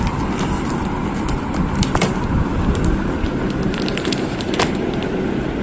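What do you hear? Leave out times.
Empty plastic chocolate wrapper crinkling and crackling as a Lhasa Apso tears at it and licks inside it, with irregular sharp crackles.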